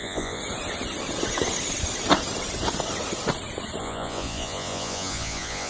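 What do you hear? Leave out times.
Tamiya Clod Buster RC monster truck's electric drivetrain giving a continuous high-pitched whine through hiss as it drives through mud.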